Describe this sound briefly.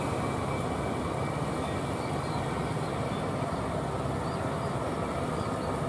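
Engine of a wooden fishing boat running with a steady drone as the boat comes in under way.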